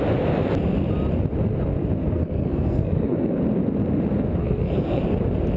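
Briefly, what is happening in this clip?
Airflow buffeting the microphone of a camera mounted on a paraglider harness in flight: a loud, steady rush of wind, strongest in the low range, with a few faint short whistles that slide up or down now and then.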